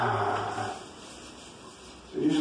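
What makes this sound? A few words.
human hum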